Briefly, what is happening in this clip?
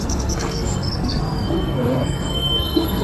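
Pigeons cooing and small birds chirping over a steady noisy background.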